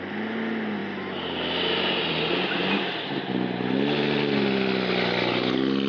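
EH Holden sedan's engine pulling away at low speed, growing louder as it passes close by. Revs rise at first, sag about three seconds in, then climb again and hold steady.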